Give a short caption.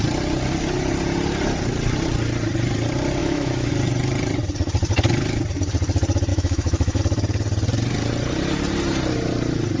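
ATV engine running and revving as the four-wheeler works through deep mud, the engine note rising and falling repeatedly with the throttle.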